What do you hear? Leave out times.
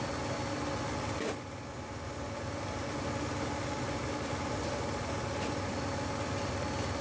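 Steady drone of running kitchen equipment, with a low hum.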